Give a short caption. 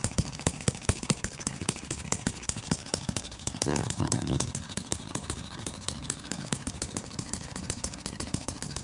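Miniature Upshur single-cylinder four-stroke petrol engine running on its own, each firing stroke a sharp crack in a quick steady rhythm.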